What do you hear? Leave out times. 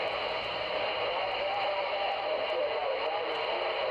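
Loud, steady CB radio static hiss on channel 22 from a CRE 8900 receiver, with a faint wavering whistle of a garbled, unreadable signal underneath it.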